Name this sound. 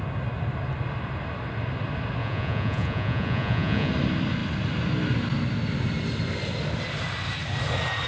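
jet airliner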